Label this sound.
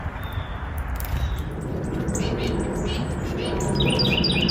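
songbird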